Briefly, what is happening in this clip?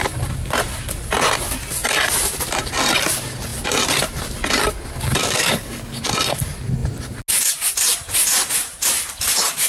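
Quick repeated scraping strokes of yard tools. First a hoe chops and scrapes into grassy soil.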